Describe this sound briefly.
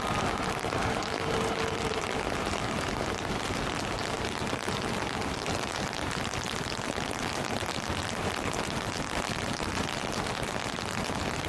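Heavy rain hitting an umbrella held over the microphone, a dense steady crackle of countless drop strikes.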